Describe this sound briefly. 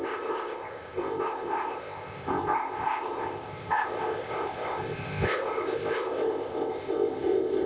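Amtrak diesel passenger locomotive sounding its air horn in a series of chord blasts with short breaks as it approaches.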